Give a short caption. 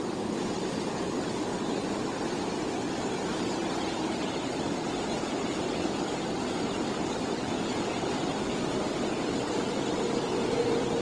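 Steady rushing of water pouring from a bridge waterfall into a canal, mixed with the hum of traffic.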